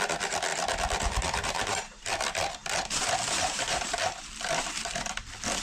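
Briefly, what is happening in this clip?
Rapid, repeated rubbing and scraping strokes made by hand, going on with short pauses now and then.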